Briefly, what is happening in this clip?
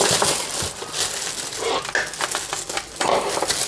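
Clear plastic packing bag crinkling and rustling as a small kitchen appliance is lifted out of a cardboard box and unwrapped.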